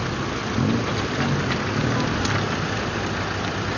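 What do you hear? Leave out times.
Off-road 4x4 engines running at idle, a steady low hum over a continuous outdoor noise, with a few brief rises and falls in pitch.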